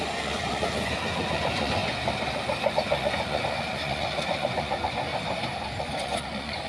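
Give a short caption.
Shantui DH17 crawler bulldozer running as it pushes sand, its diesel engine steady under the rattling clank and occasional squeal of its steel tracks.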